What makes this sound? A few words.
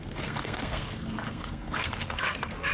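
dog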